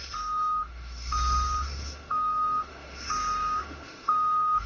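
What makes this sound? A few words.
reversing alarm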